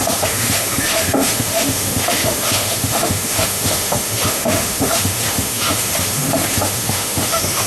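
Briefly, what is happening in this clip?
Whole spices sizzling in hot oil in a non-stick kadai as the tempering (phoron) fries: a steady hiss with frequent small pops and crackles, stirred with a silicone spatula.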